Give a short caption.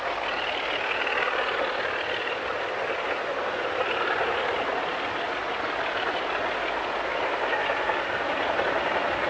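British Rail Class 27 diesel locomotive's Sulzer six-cylinder engine working hard under load, hauling seven coaches up a 1 in 75 gradient.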